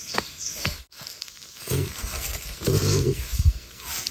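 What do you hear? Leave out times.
A pig grunting and snuffling as it roots with its snout in loose soil and dry bamboo leaves.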